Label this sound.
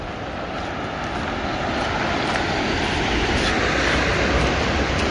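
wind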